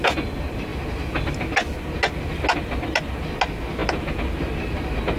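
Freight train tank cars rolling past, their steel wheels clicking sharply over rail joints: one click soon after the start, then a run of six evenly spaced clicks about two a second, then only faint ticks.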